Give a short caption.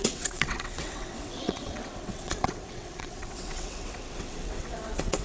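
Footsteps and clicks and knocks from people passing through a metal swing gate, scattered over a steady low hum, with voices in the background.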